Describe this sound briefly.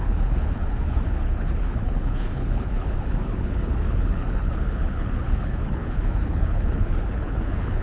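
Steady rumble of downtown city traffic.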